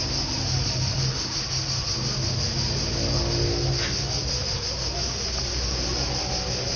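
Steady low hum with a high hiss beneath it: background room tone, with no distinct event.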